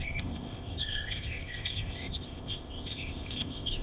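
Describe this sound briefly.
Many songbirds chirping and trilling in repeated bursts over a low rumble and a faint steady hum.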